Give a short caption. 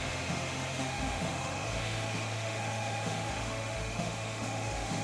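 Sunhokey Prusa i3 3D printer printing.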